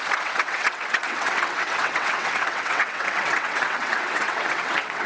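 An audience applauding steadily, many hand claps blurring into one dense patter.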